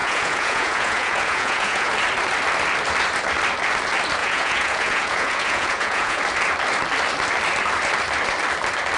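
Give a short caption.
A lecture-theatre audience applauding: sustained, dense clapping from many people.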